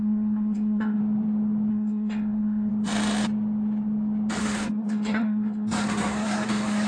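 A steel square-tube table leg is shifted and scraped against the steel frame and plate in a few hissing scrapes, one short one about two and a half seconds in, a brief one a little later and a longer one near the end. A steady low machine hum runs underneath.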